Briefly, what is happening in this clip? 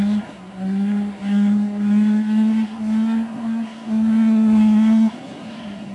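Toyota Corolla AE86's four-cylinder engine revving hard as the car slides and spins its tyres on loose dirt. A long climb in revs comes first.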